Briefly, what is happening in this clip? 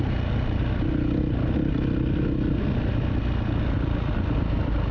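Single-cylinder four-stroke 450 cc dirt bike engine running at a fairly even engine speed, easing off briefly a couple of times.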